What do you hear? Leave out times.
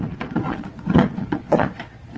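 Hands handling power cords and a power supply brick against a hard plastic toolbox: irregular clicks, taps and knocks with rustling of the cables.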